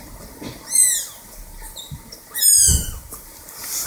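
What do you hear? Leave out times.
Eleven-day-old kittens mewing.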